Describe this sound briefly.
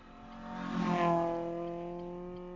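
A car passing close at speed, heard from inside a car cabin.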